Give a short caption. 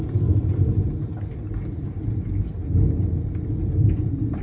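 Hailstorm: hail and rain pelting an asphalt-shingle roof, with scattered sharp ticks of hailstones over a heavy low rumble that swells and fades several times.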